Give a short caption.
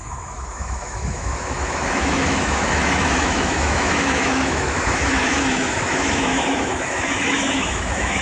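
Alstom ED250 Pendolino electric multiple unit passing on the track.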